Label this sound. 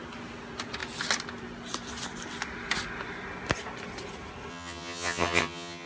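copier tray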